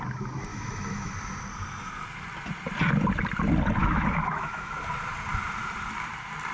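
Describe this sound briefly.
Scuba diver breathing through a regulator underwater.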